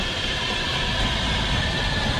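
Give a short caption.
The narrow-gauge steam locomotive Palmerston, a George England engine of 1864, runs in slowly toward the listener, its sound growing gradually louder.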